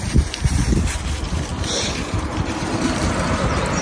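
Outdoor ambience dominated by a low, uneven rumble of wind on the microphone, with a couple of short thumps about half a second in.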